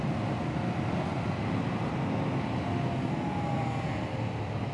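Honda CBR500R parallel-twin engine running under way, its note drifting a little in pitch, under a steady rush of wind and road noise.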